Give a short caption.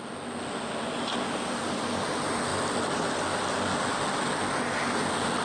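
Cordless DeWalt drill driving the screw of a rail support bracket into a composite railing bottom rail.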